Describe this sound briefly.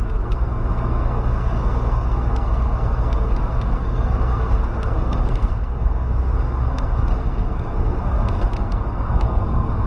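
Steady in-cab road and engine noise from a Volkswagen Saveiro pickup cruising at highway speed: a constant low rumble, with faint scattered clicks.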